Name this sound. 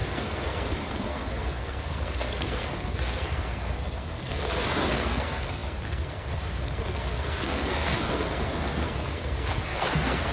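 waves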